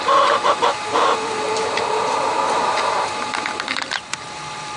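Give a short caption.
A chicken clucking in two runs of quick, even clucks.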